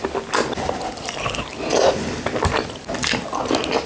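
Close-miked chewing of lechon paksiw, braised pork in thick sauce, with rice, with short sharp wet mouth clicks, the loudest about half a second, two seconds and three seconds in.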